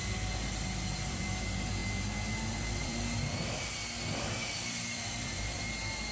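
Jet-powered semi truck's jet engine running at the starting line: a steady high whine over a deep rumble. The whine rises slightly in pitch about four and a half seconds in.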